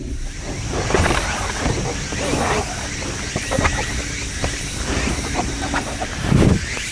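Fabric rustling and shuffling as camping gear, a black canvas bag and sheet, is handled and pulled out of a car's open hatchback, with a dull thump near the end. A steady high insect drone runs underneath.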